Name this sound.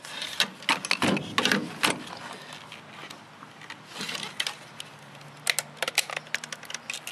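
drill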